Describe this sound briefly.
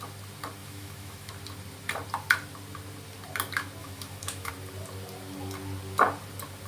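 A plastic spoon stirring beaten eggs in a ceramic bowl, clicking against the bowl's sides in irregular light ticks, over a steady low background hum.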